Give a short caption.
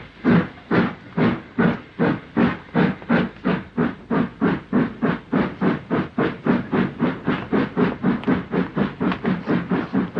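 A steam train pulling away.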